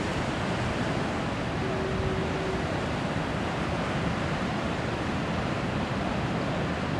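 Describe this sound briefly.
Heavy ocean surf breaking, a steady deep rush of waves with no pauses, mixed with wind.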